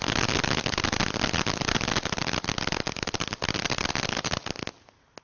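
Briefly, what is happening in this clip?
Black Cat 'In Living Color' firework fountain burning with a steady hiss and crackle as it throws coloured sparks.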